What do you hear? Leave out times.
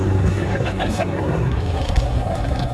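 Loud, steady engine and road drone inside the cabin of a Toyota AE86 at highway speed.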